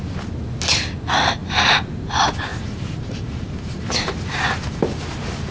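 Short soft rustles, four in quick succession and two more a little later, then two small sharp clicks about a second apart, in a quiet small room.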